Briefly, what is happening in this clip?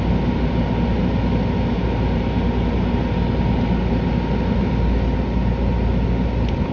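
Steady rushing noise of a thunderstorm.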